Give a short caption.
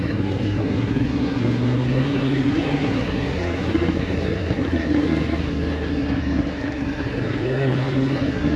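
Yamaha Ténéré 700's parallel-twin engine, breathing through a Yoshimura RS-12 slip-on exhaust, pulling under changing throttle on a gravel trail.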